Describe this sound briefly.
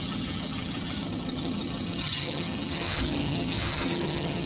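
V10 engine running on a test stand, idling steadily.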